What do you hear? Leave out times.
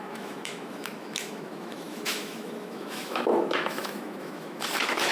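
Scattered light clicks and short rustles in a quiet room.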